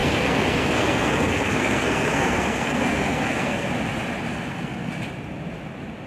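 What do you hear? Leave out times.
Freight train of open box wagons behind an electric locomotive rolling past, a steady rumble of steel wheels on the rails.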